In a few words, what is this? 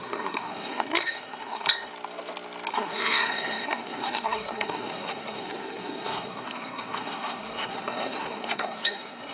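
coffee machine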